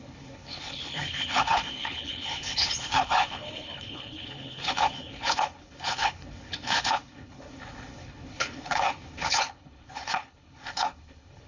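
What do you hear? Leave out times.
Kitchen knife dicing an onion on a bamboo cutting board.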